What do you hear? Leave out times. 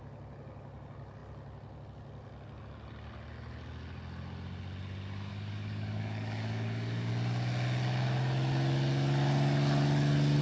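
Propeller airplane flying past.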